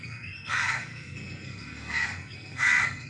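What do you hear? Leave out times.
A bird calling repeatedly.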